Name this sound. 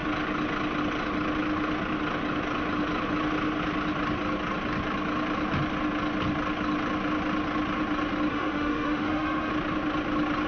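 truck engine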